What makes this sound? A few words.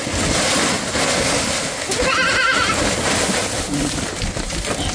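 livestock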